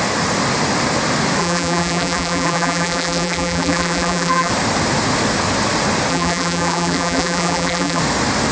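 Steady, loud rush of a river in flood, swollen by rain and snowmelt, churning through rapids and standing waves.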